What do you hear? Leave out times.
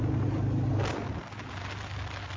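Kawasaki Vulcan 1600 Mean Streak V-twin engine running under way.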